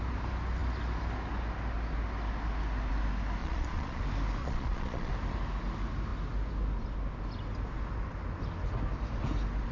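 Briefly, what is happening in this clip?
Steady rumble of road traffic in a town street.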